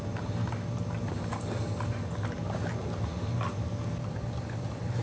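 Soft, irregular clicks and mouth smacks from a Boxer puppy and a Maltese sniffing and mouthing at each other, over a steady low hum.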